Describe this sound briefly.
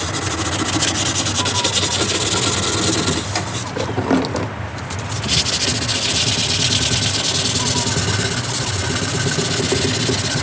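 Wet-and-dry abrasive paper rubbed back and forth along the freshly cut edge of a 6mm glass panel, taking the sharp edge off. It makes a steady scratchy rubbing.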